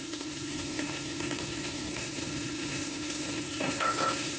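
Chopped vegetables sizzling in hot oil in a non-stick frying pan on high flame while a spatula stirs and scrapes them, with a few sharper spatula scrapes about four seconds in.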